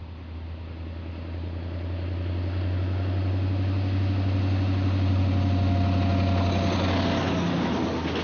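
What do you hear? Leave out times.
A diesel locomotive approaches and passes with a deep, steady engine drone that grows louder.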